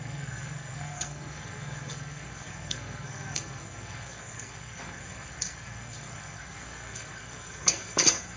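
Metal spoons clinking against ceramic plates and bowls during a meal: a few light, scattered clinks, then a sharper cluster of clinks about seven and a half seconds in.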